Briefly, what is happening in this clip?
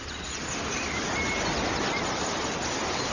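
Outdoor ambience: birds chirping.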